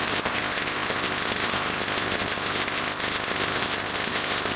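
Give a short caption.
Rain falling steadily in an even, unbroken hiss.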